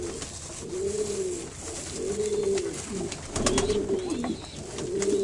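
Domestic pigeons cooing: a run of about five rising-and-falling coos, roughly one a second, with a few short clicks among them.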